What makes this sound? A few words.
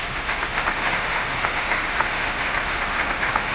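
applause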